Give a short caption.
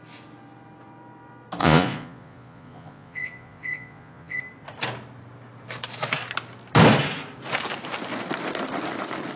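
Microwave oven sequence.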